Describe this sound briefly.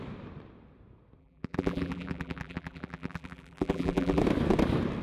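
Combination Roman candle firework firing shots that break into dense crackling.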